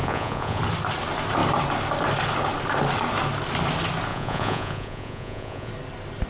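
Manual pull-cord food chopper being pulled over and over, its cord whirring and blades spinning as they chop tomatoes, in quick strokes about two to three a second that stop about four and a half seconds in.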